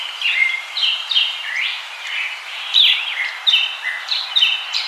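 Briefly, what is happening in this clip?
Small birds chirping.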